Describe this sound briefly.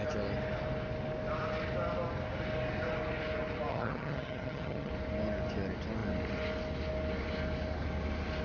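Helicopter overhead: a steady drone with a constant whine over a low rumble, with faint voices underneath.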